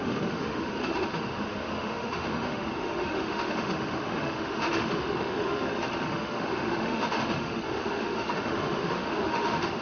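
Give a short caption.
Railway motorcar under way: its small engine running steadily while its steel wheels roll along the rails, with a few scattered sharp clacks.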